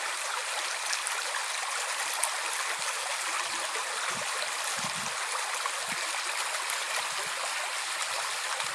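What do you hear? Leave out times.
Small brook babbling: a steady rush of running water.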